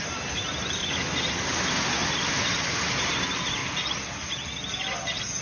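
Steady rushing of rain and floodwater, swelling a little a couple of seconds in, with a faint high-pitched sound repeating every half second or so.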